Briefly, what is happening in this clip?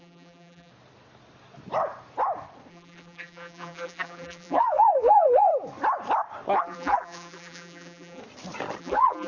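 Dogs barking and yipping in rough play.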